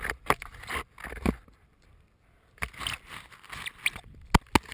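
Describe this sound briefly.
Snow spraying and scraping against the camera as it plows through deep snow during a steep ski descent, in loud irregular rushes with sharp knocks among them.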